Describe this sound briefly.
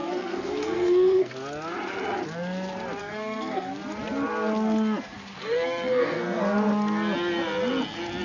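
A herd of Holstein dairy cows mooing, many long calls overlapping one another.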